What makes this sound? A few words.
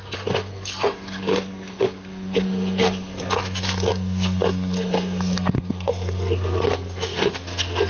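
ice crunching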